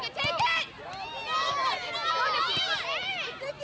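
Several high-pitched voices of spectators and young players shouting and calling out at once across a soccer field, the calls overlapping and growing louder after about a second.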